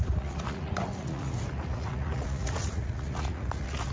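Footsteps of a person walking over grass and bare dirt, with a few faint scuffs and ticks over a steady low rumble.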